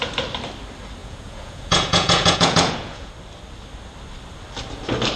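A paintball marker firing a rapid string of about seven shots in a second, with fainter scattered pops of other fire before and after.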